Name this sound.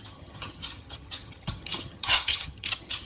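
dog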